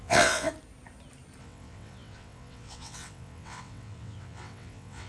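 A monkey gives a short high squeal that rises and falls. About half a second later comes a loud, harsh cough-like burst, followed by faint scattered clicks and rustles.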